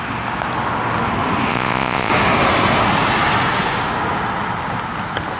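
A road vehicle driving past: a rushing noise that swells to a peak about halfway through and fades away again. A couple of light clicks sit on top of it.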